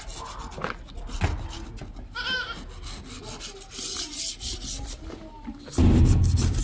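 Light scraping strokes of a small hand tool worked along a brick wall, with a goat bleating briefly about two and a half seconds in. A loud burst of low rumbling noise comes in about six seconds in.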